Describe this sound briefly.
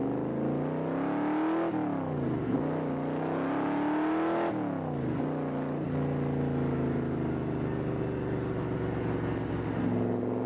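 Superformance Cobra's 7.0-litre V8 accelerating through the gears, heard on board the open roadster.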